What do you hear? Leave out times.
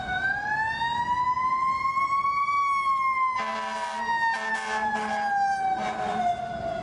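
Emergency vehicle sirens, a fire engine among them.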